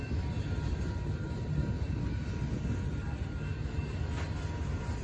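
Double-stack intermodal freight train rolling steadily through a grade crossing: loaded container well cars passing with a low, even rumble and wheel noise on the rails.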